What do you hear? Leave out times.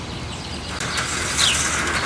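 Small birds chirping: a few short, high chirps that slide downward, heard several times. Underneath, faint rustling and a few light clicks come from thin tie wire being woven through chicken wire by hand.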